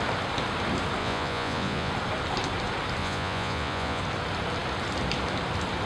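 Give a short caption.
Steady rain falling through a thunderstorm, a continuous hiss with scattered sharp ticks of individual drops.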